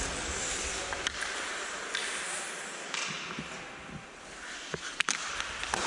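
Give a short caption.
Ice hockey skates scraping and gliding on the ice, heard from a helmet-mounted camera.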